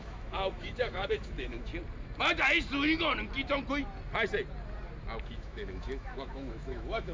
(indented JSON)
{
  "title": "Wanhua District, Taipei city, Taiwan - The crowd discuss Lotto number",
  "date": "2012-11-10 15:32:00",
  "latitude": "25.04",
  "longitude": "121.50",
  "altitude": "9",
  "timezone": "Asia/Taipei"
}